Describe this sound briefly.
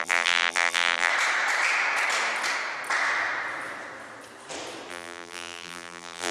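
Table tennis ball clicking off the rackets and the table in a quick run of hits, over loud background hall noise.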